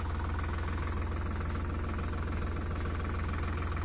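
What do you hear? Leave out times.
Sonalika 50 RX Sikander tractor's three-cylinder diesel engine idling steadily.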